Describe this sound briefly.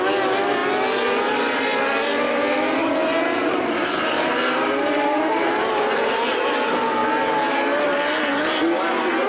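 A field of 600cc micro sprint cars racing on a dirt oval, their high-revving motorcycle engines running together at a steady level, many overlapping pitches rising and falling as the cars go through the turns and down the straights.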